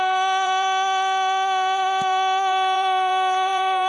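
A football commentator's drawn-out goal cry, one long 'gooool' held on a single steady, high pitch.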